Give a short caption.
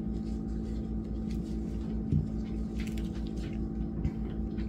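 Steady low electrical hum.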